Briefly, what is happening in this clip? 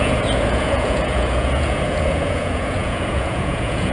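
Steady road traffic on a busy multi-lane city road: cars driving past with a continuous low rumble.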